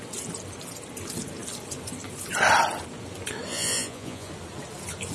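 Wet, squishy eating sounds of rice and pork curry being mixed and handled by hand on a steel plate, with two short louder wet smacks around the middle.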